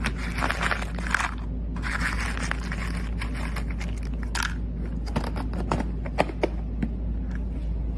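Dry dog kibble scooped and shaken in a clear plastic cup: two stretches of rattling and scraping, then a few single pieces clicking against the plastic about five to six seconds in.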